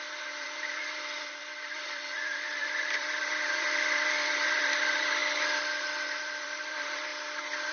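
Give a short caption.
A few sharp clicks and knocks from handling a wooden box on a workbench.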